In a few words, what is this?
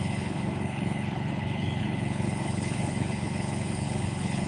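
motor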